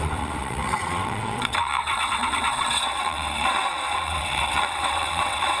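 Stock-car V8 engine running loud, heard from inside the race car's cockpit, with a steady din of cabin and road noise.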